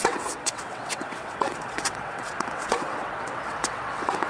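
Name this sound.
tennis ball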